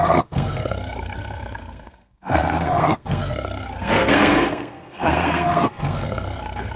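A big cat roaring: three long, rough roars one after another, each with a brief catch partway through.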